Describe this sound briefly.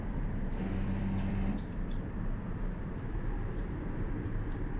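Steady low running rumble of a Class 395 Javelin train heard inside its toilet compartment.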